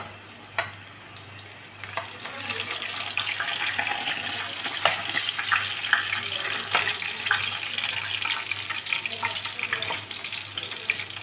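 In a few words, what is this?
frying oil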